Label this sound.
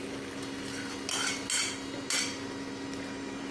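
spoon and bowl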